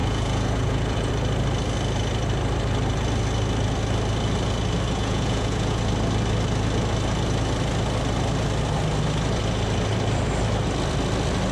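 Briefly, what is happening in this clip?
Diesel engines of Unimog off-road trucks running with a steady low drone that holds even, without revving up or down.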